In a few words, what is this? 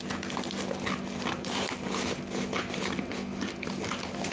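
plastic wrap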